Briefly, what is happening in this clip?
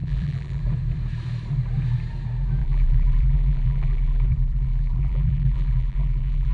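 A 250-horsepower outboard motor running steadily as the boat trolls, heard as a loud, deep drone mixed with water and wind noise.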